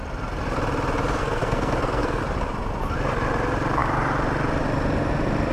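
Royal Enfield Himalayan 450's single-cylinder engine running steadily under way, with wind and road noise on the bike-mounted microphone; it grows louder over the first second, then holds.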